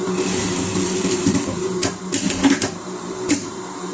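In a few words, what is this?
sewing machine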